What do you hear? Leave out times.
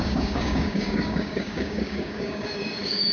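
Loaded oil train of tank cars rolling past at close range: a loud, steady rumble of wheels on rail, with high-pitched wheel squeals coming and going.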